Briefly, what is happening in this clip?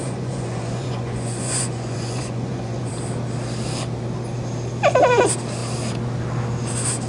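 French Bulldog whining, fussing to be given food.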